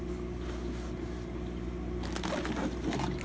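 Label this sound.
plastic bag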